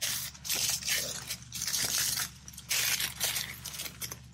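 Small plastic zip bags of diamond-painting drills crinkling and rustling faintly in the hands as they are shuffled and sorted, in several bursts that die away near the end.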